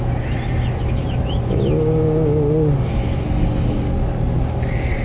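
Low rumble of wind buffeting the microphone, with a short wavering hum-like tone about two seconds in and a few faint high chirps before it.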